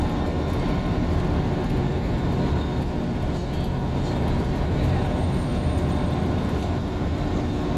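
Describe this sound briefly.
Bus engine running as the bus drives along, heard from inside the passenger saloon: a steady low drone with road noise.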